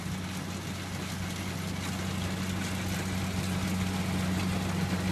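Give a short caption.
Engine of a tracked rice combine harvester running steadily as it harvests, a low hum that holds one pitch.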